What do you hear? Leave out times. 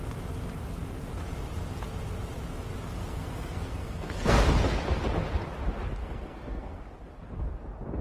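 Sleep-aid recording of heavy rain mixed with an electric fan: a steady hiss broken by thunder.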